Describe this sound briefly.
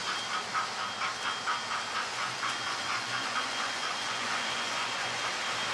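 Model trains running on a layout: a steady whirr of small motors and wheels on the track.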